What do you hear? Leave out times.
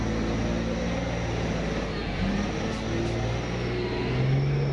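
Mitsubishi Fuso 220PS diesel dump truck engine working under load as the truck crawls through deep mud, its note rising and falling with the throttle and growing louder as it comes close.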